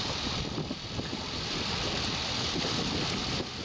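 Wind buffeting the microphone over open sea, with waves washing against the side of a small fishing boat. Steady rushing noise throughout.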